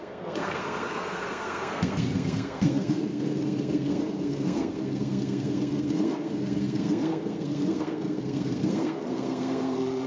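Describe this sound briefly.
Historic Formula 1 engines.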